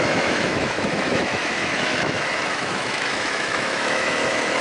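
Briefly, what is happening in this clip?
Honda CRF250L's single-cylinder four-stroke engine running on a gravel road, its pitch climbing and dropping several times as the rider accelerates and shifts, over a steady rush of wind and road noise.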